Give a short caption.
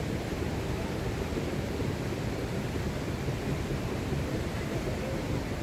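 Rain Vortex, a seven-storey indoor waterfall at Jewel Changi Airport, pouring in one heavy column from the roof opening into its basin, a steady even rush of falling water.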